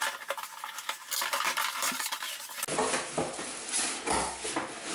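Packing tape being slit and a cardboard shipping box being opened: a run of quick scratches and clicks at the taped top, then cardboard flaps and paper rustling, with a dull thump about four seconds in.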